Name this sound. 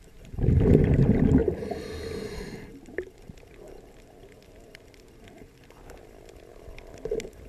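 diver's bubbles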